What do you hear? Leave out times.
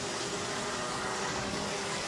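Several two-stroke kart engines (Rotax Mini Max 125 cc) running together, their pitches rising and falling as they rev and lift off.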